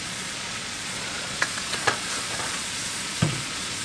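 Thin-sliced steak frying in a skillet over a gas flame, a steady sizzle with a few light clicks and taps.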